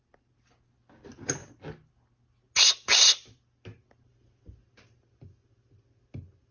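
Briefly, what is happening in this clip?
A WD-40 aerosol can spraying in short, irregular sputtering bursts, a can low on propellant.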